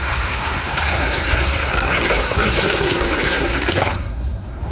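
Water poured in a thin stream from a metal pitcher into a metal font bowl, a steady trickle that stops about four seconds in.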